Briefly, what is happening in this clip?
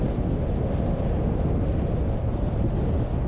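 Steady low road and wind noise of a car driving at an even speed: a constant rumble with no changes.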